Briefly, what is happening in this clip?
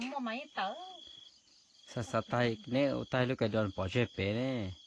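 Crickets trilling at a steady high pitch in long stretches broken by short pauses, with people talking over them.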